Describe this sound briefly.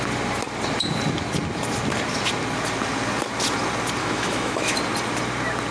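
Tennis ball being struck by rackets and bouncing on a hard court, a string of sharp pops and knocks through the rallies.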